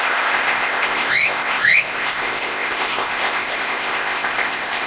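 Stand-up comedy audience applauding after the closing joke, with two short rising whistles about one and a half seconds in.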